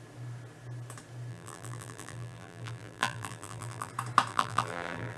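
Runs of quick clicks from a computer keyboard being tapped, the loudest cluster about four and a half seconds in, over a low hum that pulses about twice a second.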